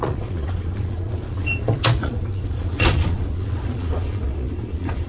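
Steady low hum of shop background with a few light handling clicks, and two sharper clicks about two and three seconds in.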